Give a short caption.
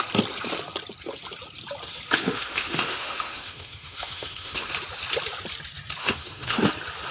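Water splashing and sloshing in irregular bursts as fish thrash in shallow water inside a drawn net and men grab at them by hand.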